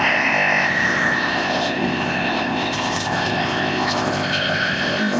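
Several stock car engines running together as the pack laps the dirt oval, their pitch rising and falling as the cars accelerate and pass.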